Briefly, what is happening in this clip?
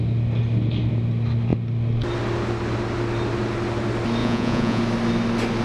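Elevator car running downward.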